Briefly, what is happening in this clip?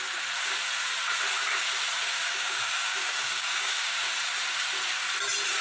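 Shredded cabbage sizzling steadily in hot oil in a stainless steel wok as it is stir-fried. A metal spatula tosses it, with a few sharp clicks and scrapes against the pan.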